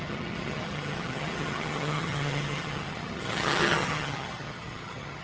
Daren St., Tamsui District - old community Night
old community Night, Traffic Sound, The distant sound of fireworks
Zoom H2n MS +XY